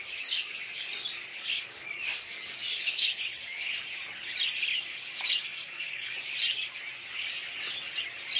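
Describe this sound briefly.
Budgerigars chattering and chirping continuously, many birds at once, with a dense stream of short overlapping warbles and chirps.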